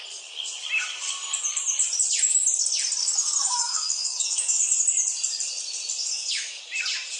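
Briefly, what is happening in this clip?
A chorus of songbirds chirping and twittering, many quick high calls overlapping, some sweeping downward.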